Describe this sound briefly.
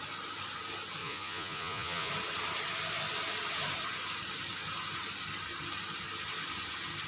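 Chicken breast simmering in bubbling sauce in a frying pan: a steady sizzle and bubble.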